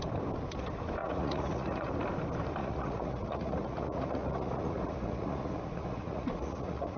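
Steady rush of river water around a wooden boat, with wind on the microphone, broken by a few sharp clicks and knocks from the fishing tackle and the boat. The loudest click comes about six and a half seconds in.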